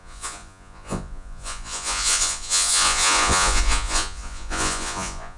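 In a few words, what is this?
card wrapper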